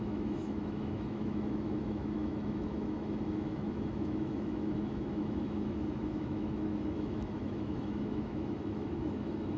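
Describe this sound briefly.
Steady drone inside the cabin of a Boeing 737-9 MAX on the ground, with two steady low hum tones over a wide rush of noise.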